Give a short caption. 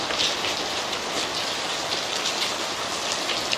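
Heavy rain falling steadily, an even hiss of downpour, with occasional sharp clicks scattered through it.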